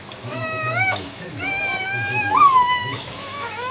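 Newborn Dogue de Bordeaux puppy crying in a string of short, high mewing squeals that rise and bend in pitch, about four of them.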